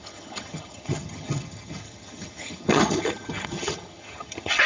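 A pet ferret playing on carpet: scattered soft bumps and scuffles, a louder scuffing bump about 3 seconds in, and a brief vocal sound with wavering pitch near the end.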